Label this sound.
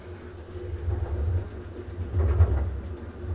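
washing machine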